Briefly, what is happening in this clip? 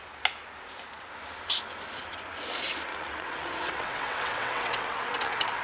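A vehicle passing outside.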